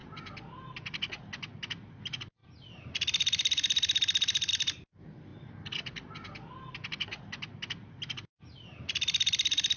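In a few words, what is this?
woodpecker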